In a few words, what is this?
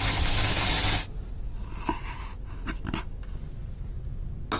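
knife and frying pan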